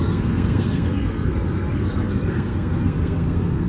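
Golden-crowned warbler singing: a quick run of short, evenly repeated rising notes that ends a little past two seconds in with a couple of louder swooping notes. A steady low rumble runs underneath.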